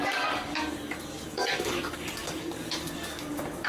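Metal spoon scraping and clinking against the sides of a large metal pot as a thick meat fry is stirred: about six sharp strokes at uneven intervals.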